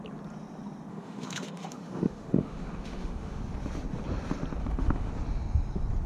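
Water splashing and small knocks at the lake edge about one and a half seconds in, as a small pike is slipped back into the shallows. After that, wind rumbles on the microphone, growing louder toward the end.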